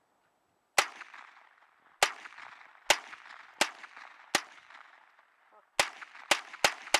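Nine gunshots, each dying away in a short echo: five spaced about a second apart, then four in quick succession near the end.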